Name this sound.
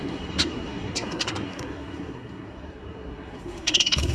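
budgerigar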